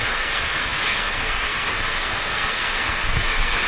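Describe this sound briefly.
Steady rushing roar of big whitewater rapids on a river in high flow, heard from a canoe running through them, with a few low thumps now and then.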